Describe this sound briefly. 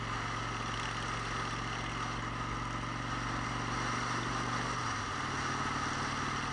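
Motorcycle engine running at a steady speed under way, with road and wind rush.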